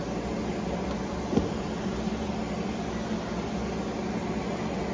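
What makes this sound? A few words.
convection oven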